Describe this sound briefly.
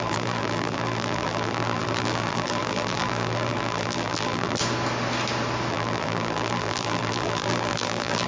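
A steady electric hum, like a running fan or small motor, with scattered light clicks and taps of handwork.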